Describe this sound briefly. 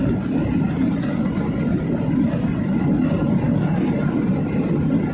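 Steady rumble of a jet airliner heard from inside the cabin over the wing as it rolls along the runway after landing: engine noise and the wheels on the runway, with a faint steady whine over a low roar.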